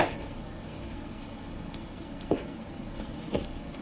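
Light knocks and clatter of circuit-board modules being handled and set down on a workbench: a double knock at the start, then single taps about two and a half and three and a half seconds in.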